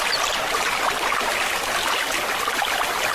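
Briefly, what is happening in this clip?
Stream water running steadily.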